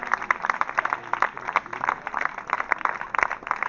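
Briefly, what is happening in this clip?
Audience applauding, the separate hand claps standing out as a dense, irregular patter.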